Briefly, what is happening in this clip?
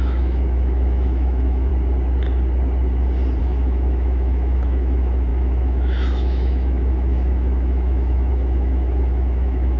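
Steady low hum of background room noise, with a few faint, brief soft sounds over it.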